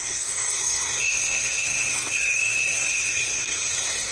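Insects calling steadily at a high pitch, with a second, lower thin tone joining about a second in and fading just past the middle.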